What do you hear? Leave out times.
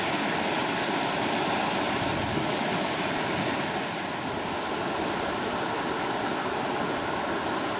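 Waterfall.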